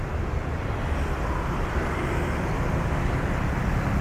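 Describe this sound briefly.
Steady city road traffic: a continuous low rumble of engines and tyres from surrounding vehicles.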